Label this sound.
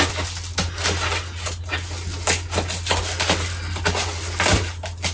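scissors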